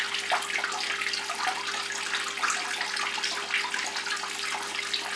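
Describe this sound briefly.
Water from a small tabletop waterfall fountain falling in thin streams and splashing steadily into its basin, with a steady low hum underneath.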